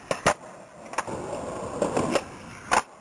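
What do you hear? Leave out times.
Skateboard wheels rolling on pavement, broken by many sharp clacks as the board pops, hits and lands on tricks.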